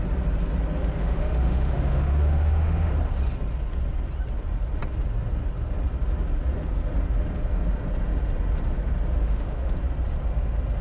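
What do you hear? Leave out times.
Lada Niva VAZ-2121's four-cylinder petrol engine running steadily with the car standing still.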